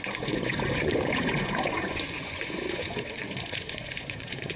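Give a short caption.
Underwater bubbling from a scuba diver's regulator.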